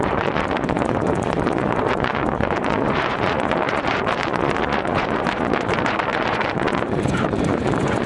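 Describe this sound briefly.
Steady, loud rush of wind and road noise on the microphone of a moving bicycle, with the dog's trotting steps on the pavement blended in.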